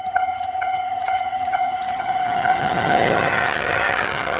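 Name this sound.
crossing bell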